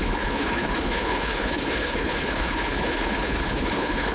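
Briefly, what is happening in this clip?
Steady low rumble and hiss with two faint, unchanging high tones: a continuous machine-like background noise.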